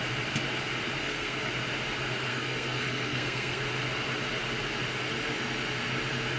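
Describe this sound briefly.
Steady jet noise inside a T-38 Talon's cockpit in flight: the rush of air around the canopy with a steady whine from its twin J85 turbojets.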